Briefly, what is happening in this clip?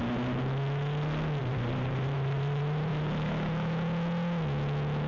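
1985 Suzuki GS700ES inline-four motorcycle engine accelerating with its pitch rising through two gear changes.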